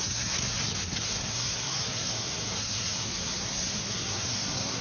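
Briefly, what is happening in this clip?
Steady, loud rushing noise, like wind buffeting the microphone.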